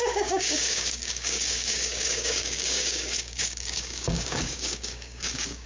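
Plastic packaging bag crinkling and rustling as a wax warmer is handled and packed back into its cardboard box, with a dull knock about four seconds in; the crinkling thins out toward the end.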